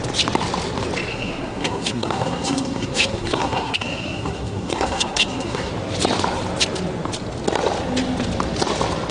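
Tennis rally on a hard court: a run of sharp pops from racquet strikes and ball bounces, roughly one every half second to a second. Short sneaker squeaks and scuffing footsteps come in between.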